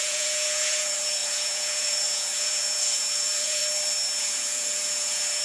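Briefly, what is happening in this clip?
Canister vacuum cleaner running steadily, a continuous rush of air with a steady motor hum and high whine, its hose nozzle drawn through a cat's fur. The suction noise swells briefly a couple of times as the nozzle moves over the fur.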